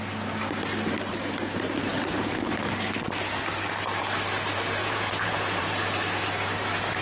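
Scattered light clicks and knocks over a steady low hum, with one louder knock about three seconds in.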